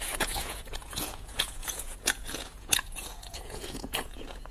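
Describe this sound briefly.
Close-miked eating: a crisp pan-fried vegetable-stuffed pastry is bitten into and chewed. Its fried crust crunches, and there are wet mouth clicks.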